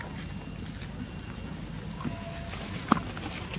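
Light rustling and patter of macaques moving through grass and dry leaf litter. Three short, high rising chirps and one sharp tick a little past two and a half seconds in.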